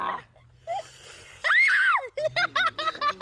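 Children screaming and crying out from the burn of a hot chilli: a harsh shriek at the start, a high wailing cry about one and a half seconds in, then a quick run of short yelps.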